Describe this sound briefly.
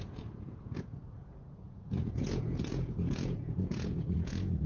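Irregular rustling and scraping.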